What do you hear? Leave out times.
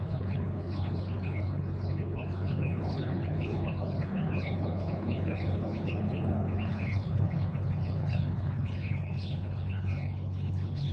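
Birds chirping in many short, repeated calls over a steady low hum.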